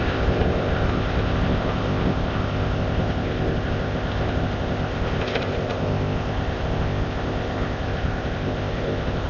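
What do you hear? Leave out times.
A car driving along a road: a steady low engine and road rumble, with the engine note drifting up and down as it changes speed.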